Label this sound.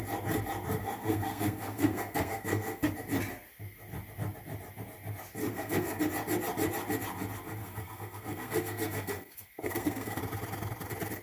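sanding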